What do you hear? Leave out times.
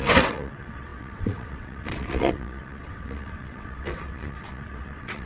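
Steady low hum and hiss with a few scattered soft knocks and rustles.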